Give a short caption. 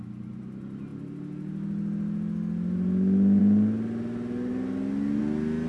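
Mercedes-Benz W140 S600's M120 V12 running through an Eisenmann race exhaust, revved while standing.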